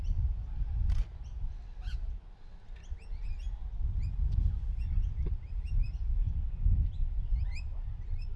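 Small birds chirping over and over, many short rising calls, over a steady low rumble.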